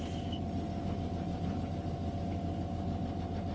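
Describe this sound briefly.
EMD diesel-electric locomotive running at speed, heard from the front of the locomotive.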